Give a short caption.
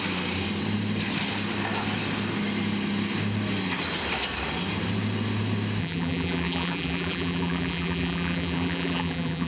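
Hydraulic excavator's diesel engine running steadily under load while it works at the base of a steel tower.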